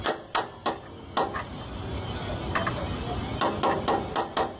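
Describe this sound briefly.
A small sledge hammer striking the pivot pin of a Yamaha YBR Factor 125's center stand, driving the pin fully home.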